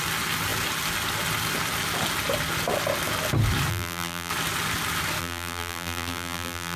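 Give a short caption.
Chicken karahi in a thick curry sauce frying in a metal karahi, with a steady sizzle, as a spoon stirs it. The spoon knocks against the pan a few times.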